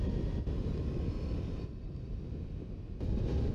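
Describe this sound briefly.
Motorcycle running at road speed, heard from a camera on its fairing with heavy wind rush.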